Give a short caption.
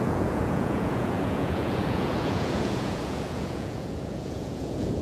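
Ocean surf.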